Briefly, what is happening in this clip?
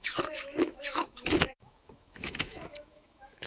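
Hard clear ice being bitten and chewed close to the microphone: rapid, dense crunching and cracking of the ice between the teeth.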